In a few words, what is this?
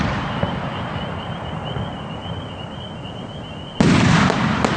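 fireworks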